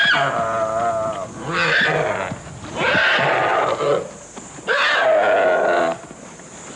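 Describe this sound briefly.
A prey animal screaming in distress as Komodo dragons attack and bite it.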